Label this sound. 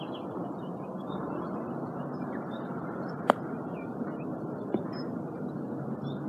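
golf club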